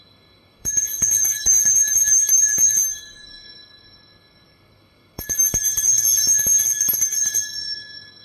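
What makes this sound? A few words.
altar bell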